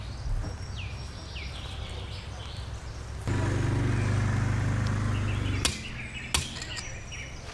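Two sharp knocks about two-thirds of a second apart, the loudest sounds here, with birds chirping and a steady low rumble that comes in about three seconds in.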